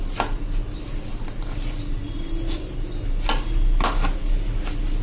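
Hands kneading and pressing a ball of samosa dough on a ceramic plate, with a few soft knocks, over a faint steady hum.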